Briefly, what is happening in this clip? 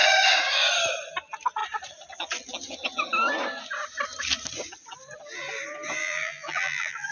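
Chickens clucking.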